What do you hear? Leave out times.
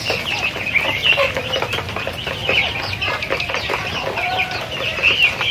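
Backyard chickens clucking softly as they forage, with a steady high chirping running underneath.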